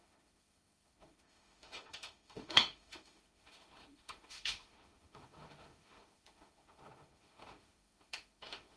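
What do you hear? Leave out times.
Screwdriver shaft and fingertips pressing and rubbing heat-softened plastic binding against a wooden guitar neck: scattered faint rubs and light clicks.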